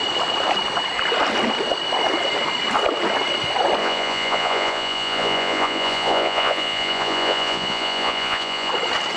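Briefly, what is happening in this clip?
Shallow rocky stream flowing and rippling steadily, with a steady high-pitched whine over it.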